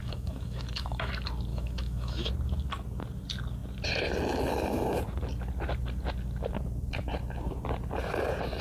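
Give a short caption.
Close-up eating sounds: chewing and crunching food.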